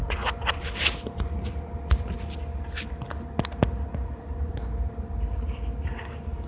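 Handling noise: scattered light clicks and scrapes, with a few sharper ticks, over a low rumble and a faint steady hum.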